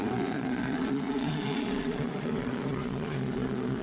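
A pack of modified race cars' V8 engines running at racing speed around a short oval track, a loud, steady, layered engine drone.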